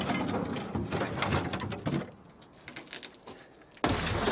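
Rusted scrap iron clanking and scraping as it is wrestled out of a truck bed, then a loud crash about four seconds in as a heavy piece lands on the scrap heap.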